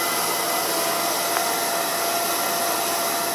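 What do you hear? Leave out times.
Steady low hiss with a faint steady tone running under it, with no burner firing: the quiet background of a hot-air balloon drifting.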